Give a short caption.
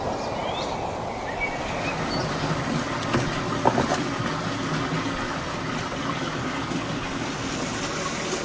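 Creamy sauce simmering and bubbling in a cast-iron skillet on a wood-fired stove, a steady sizzling hiss with a few sharp crackles.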